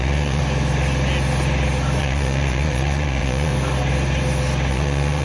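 John Deere compact tractor engine running steadily while its 270B backhoe digs soil.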